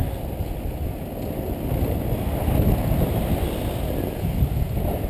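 Wind buffeting an action camera's microphone in paraglider flight: a steady low rumble with irregular gusts, a little stronger around the middle.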